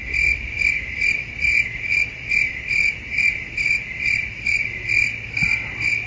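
A chirping insect, faint and regular, about two and a half chirps a second, over a low steady hum.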